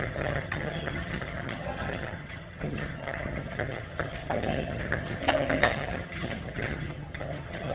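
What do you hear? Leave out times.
Table tennis balls clicking off paddles and tables in irregular rallies at several tables, with short high pings.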